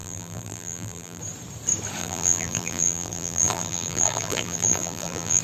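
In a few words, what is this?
insects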